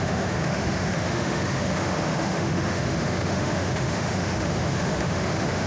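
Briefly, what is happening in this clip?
Light propeller airplane's piston engine and propeller droning steadily at cruise power, heard from inside the cockpit, with a steady rush of air over the airframe.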